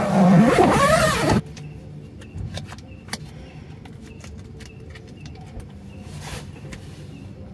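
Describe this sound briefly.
Fabric rustling and handling noise as bedding and tent cloth are moved about, with scattered soft knocks.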